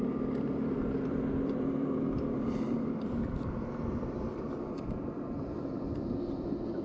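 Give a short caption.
A motor running steadily, a continuous low hum with a few steady tones and no change in speed.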